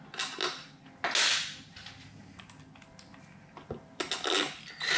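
Tools clicking and one sharp knock, then a cordless driver running in short bursts on the Ducati clutch cover screws.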